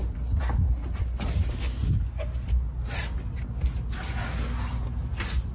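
Footsteps and shuffling on a concrete floor with rustling handling noise, several short scuffs standing out about one and a half, three and five and a half seconds in.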